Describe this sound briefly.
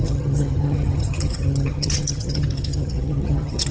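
Pet rat gnawing dry macaroni shell pasta: irregular small crunches and clicks of its teeth on the hard pasta, in little clusters, over a steady low hum.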